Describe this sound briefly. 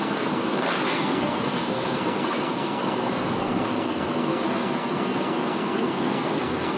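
Two-roll rubber mill running.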